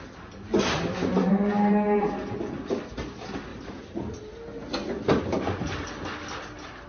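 A Holstein cow mooing: one long low call lasting about a second and a half, starting about half a second in, with a few sharp knocks scattered around it.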